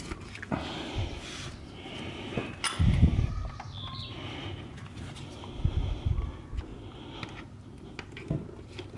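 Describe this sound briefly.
Light metallic clinks, taps and knocks of gloved hands and a tool working on a motorcycle engine's water pump housing and a small coolant hose.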